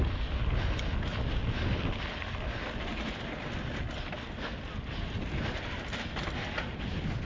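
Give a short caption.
Wind buffeting the microphone, a dense low rumble with a few scattered ticks.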